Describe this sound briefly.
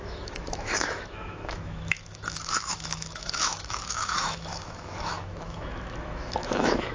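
Close-miked eating sounds: a person chewing mouthfuls of rice and curry eaten by hand, with irregular crunches and mouth clicks.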